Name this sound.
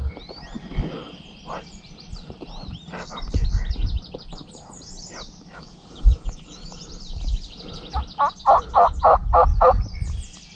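wild turkey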